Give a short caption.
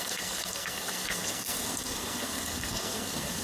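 Breaded zucchini and kohlrabi slices shallow-frying in hot oil in a pan, sizzling steadily with scattered small pops and crackles.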